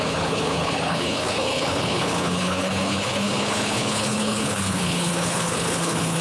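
A 1976 Mack semi's diesel engine runs hard under full load, pulling a sled. Its pitch holds steady, rises a little around the middle, then settles back.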